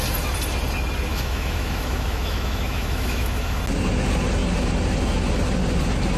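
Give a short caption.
Steady low rumble of a moving vehicle.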